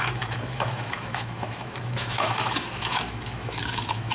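Cardboard phone box and its inner tray handled on a wooden table, with plastic accessory bags rustling: irregular taps, scrapes and clicks, one sharper knock a little past the middle, over a steady low hum.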